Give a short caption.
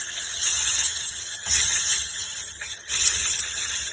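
Hot oil sizzling steadily as breaded fish pieces fry in a nonstick pan, with a few sharp clicks of metal tongs turning them.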